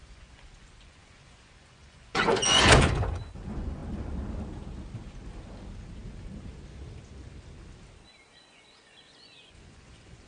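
A thunderclap: a sudden crack about two and a half seconds in, then a rolling rumble that fades out over about five seconds, over a low background of rain.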